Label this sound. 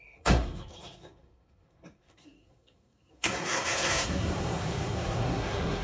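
pickup truck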